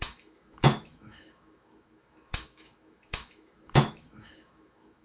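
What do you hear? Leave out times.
Oxyhydrogen (HHO) gas igniting again and again in a small piston-and-cylinder test rig.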